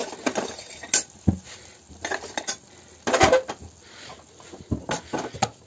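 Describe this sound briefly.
Stainless steel utensils clinking and scraping: a steel spoon stirring and scraping semolina roasting in ghee in a steel pan, with scattered knocks of steel dishes being handled.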